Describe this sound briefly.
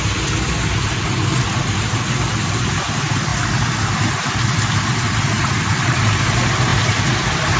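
Steady outdoor background noise: a low rumble under a steady hiss.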